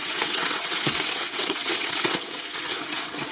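Plastic shrink-wrap film being torn and pulled off a cardboard box: dense, continuous crinkling and crackling.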